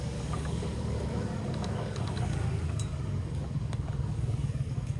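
Steady low rumble of passing street traffic, with a few light metallic clicks from a spatula working against a small crepe pan a couple of seconds in.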